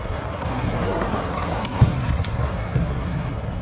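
Badminton rally in a large sports hall: sharp racket strikes on the shuttlecock, the loudest about two seconds in, over a steady reverberant din of play and voices.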